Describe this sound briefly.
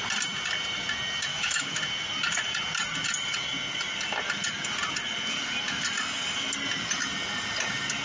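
Hand tools and metal parts clicking and clinking as an engine bay is worked on.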